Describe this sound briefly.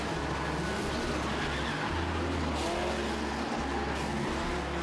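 Drift cars' engines revving again and again in quick rising sweeps, with tyres squealing.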